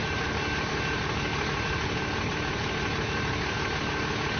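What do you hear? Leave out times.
An engine running steadily: a constant low rumble under an even hiss with a faint steady whine, unchanging in level throughout.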